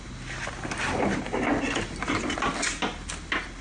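Light rustling and a scattered series of small clicks and ticks as wiring and plastic parts are handled inside the headlight opening.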